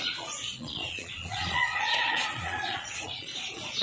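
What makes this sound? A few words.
rooster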